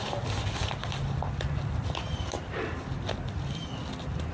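Snap fasteners on a nylon pouch's belt straps being pressed shut by hand: a run of small sharp clicks with light fabric handling, over a low steady hum.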